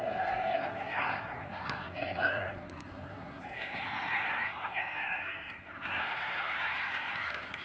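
Several voices of players and onlookers calling out across a baseball field, overlapping one another, with a burst of raised voices about three and a half seconds in as a runner is tagged out stealing second base.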